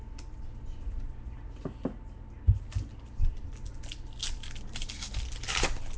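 A trading card pack's wrapper being torn open and crinkled by hand, with the crackling loudest near the end. Two dull knocks of cards or hands against the table come around the middle.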